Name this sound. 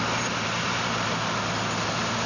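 bulldozer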